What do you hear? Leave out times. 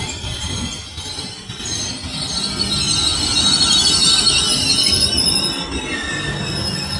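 Double-deck electric train rolling slowly along the platform, its wheels squealing in high, wavering tones over a low rumble.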